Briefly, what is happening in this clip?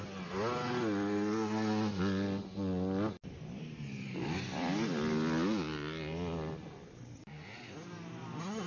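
Motocross dirt bike engines revving hard, the pitch climbing and dropping again and again as the riders accelerate, shift and back off around the track.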